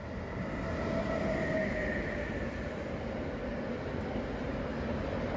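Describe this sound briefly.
A freight train of double-deck car-transporter wagons rolls through the station.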